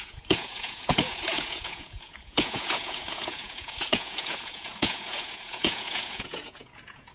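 A hatchet chops into the fibrous trunk of a felled palm tree. There are about six sharp blows at an uneven pace, two of them in quick succession about a second in, and the last near six seconds in.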